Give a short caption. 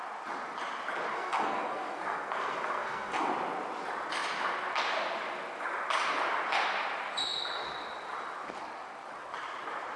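Table tennis rallies: the ball clicking off the paddles and the table in quick back-and-forth strikes, over a steady hall hum.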